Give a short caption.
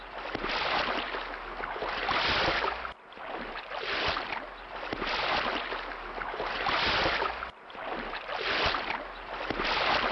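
Small waves lapping.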